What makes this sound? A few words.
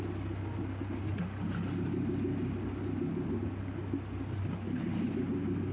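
boat engine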